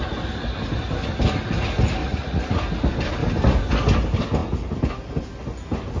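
Hiroden 800-series streetcar no. 810 rolling slowly past close by: a low rumble with its wheels clattering over the track, loudest about midway and fading near the end.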